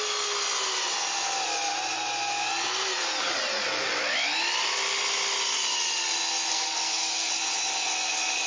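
Mitre saw motor running with a steady high whine as its blade cuts through a glued-up plywood stack. About three to four seconds in, the pitch drops sharply under the load of the cut, then climbs back and holds steady.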